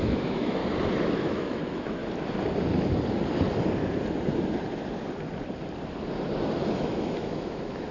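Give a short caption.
Sea surf breaking and washing over a pebble and rock shoreline.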